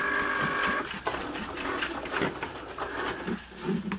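Cricut cutting machine working through a vinyl cut: a steady whine of several tones from its motors that stops about a second in, followed by shorter, irregular movements. Paper towel rubs on the plastic bucket throughout.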